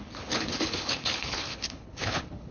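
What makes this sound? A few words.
rustling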